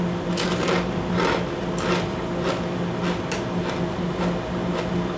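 A kettle-cooked potato chip being bitten and chewed, in short crisp crunches at an irregular pace of about two a second, over a steady low hum.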